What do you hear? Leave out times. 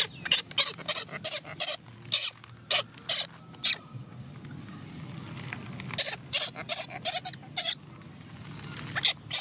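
Baby macaque giving short, high, sharp squeaks in clusters, several rounds of quick calls with short gaps between them.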